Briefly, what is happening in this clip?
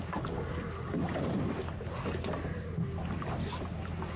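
Steady low hum of a fishing boat with wind on the microphone, broken by scattered light knocks.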